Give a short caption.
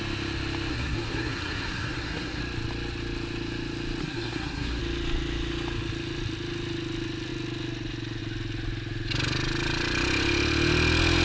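X19 super pocket bike's small single-cylinder engine running under way.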